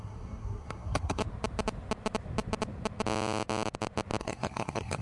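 Cell phone radio interference picked up by the camera's audio: a loud buzzing static of rapid pulses that starts about a second in, with a brief unbroken burst around the middle, over low wind rumble on the microphone.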